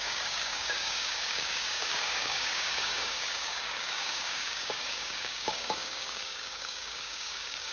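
Pieces of tongkol (mackerel tuna) frying in hot oil in a steel wok, with a loud, steady sizzle. A few sharp clicks stand out a little past halfway.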